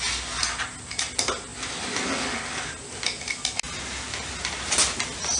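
Spline roller pressing rubber spline and fibreglass fly screen mesh into the channel of an aluminium door frame: faint scratchy rolling strokes with small clicks and ticks.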